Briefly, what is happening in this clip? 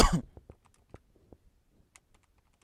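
Keys of a handheld calculator being pressed.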